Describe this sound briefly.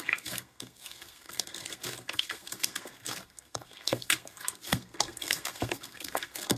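Hands squishing and kneading slime, giving dense wet crackling and squelching clicks.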